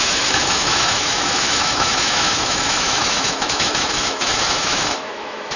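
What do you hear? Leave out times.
Wire-feed (MIG) welder arc crackling and hissing as a bead is run on steel.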